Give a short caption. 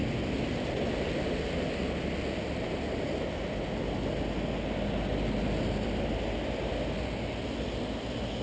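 Road traffic passing through a wet intersection: engines rumbling and tyres hissing on the wet road.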